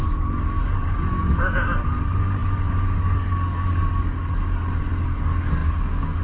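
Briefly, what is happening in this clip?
BMW R1150GS Adventure's boxer twin engine running on the overrun, engine braking the bike down a steep descent, under a steady low rumble of wind on the microphone.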